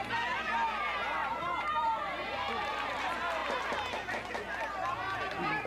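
Many voices shouting and calling out over one another without pause: spectators at a youth football match.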